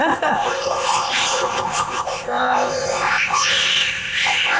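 A baby laughing in short, high-pitched bursts, with an adult man laughing along.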